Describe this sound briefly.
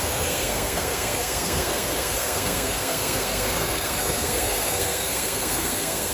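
Steady machine noise of a running bottle packaging line (unscrambler, conveyors and sleeve applicator), an even rushing din with no distinct beat or tone.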